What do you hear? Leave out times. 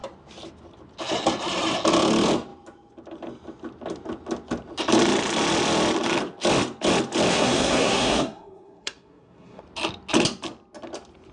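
Cordless power driver spinning a socket on a flexible extension to run in bolts, in two main runs.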